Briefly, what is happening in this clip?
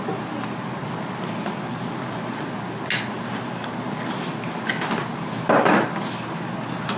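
Sharp plastic clicks and knocks from a laptop power adapter being handled and fitted together.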